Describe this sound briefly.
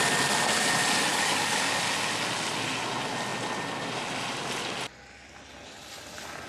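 Opel Mokka X compact SUV driving on a gravel road: engine and tyres crunching over the loose surface.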